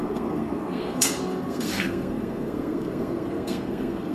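A few sharp metal clinks of steel being handled in a blacksmith shop, the loudest about a second in, over a steady low roar.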